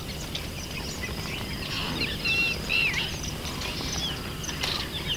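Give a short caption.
Many small birds chirping in a busy, overlapping chorus.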